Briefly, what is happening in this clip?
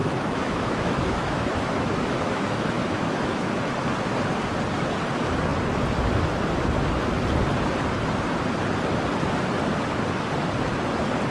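River water rushing over rocks and through shallow riffles: a steady, even rush of water.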